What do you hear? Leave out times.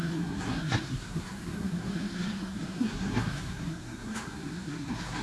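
Passenger train running along the track, heard from inside the carriage: a steady low rumble with irregular sharp clicks of the wheels on the rails.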